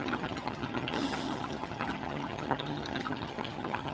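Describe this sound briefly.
Pot of sinigang broth with tilapia and pechay boiling hard, a steady bubbling full of small pops.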